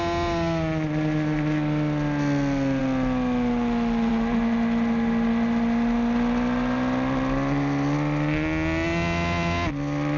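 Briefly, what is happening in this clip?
Racing motorcycle engine heard from on board at race pace, its pitch sinking and climbing in long sweeps as the throttle is rolled off and opened through the corners, with a few abrupt breaks at gear changes. Wind noise rides along with it.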